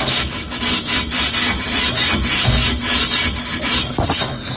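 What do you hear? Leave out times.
Flue brush scrubbing back and forth between the heat exchanger fins of a Potterton Gold boiler, cleaning out deposits during a service.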